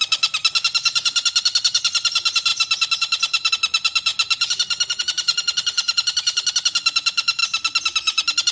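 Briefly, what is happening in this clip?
Oriental dollarbird (tengkek buto) calling.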